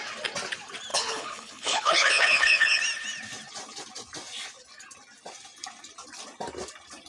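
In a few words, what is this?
laughter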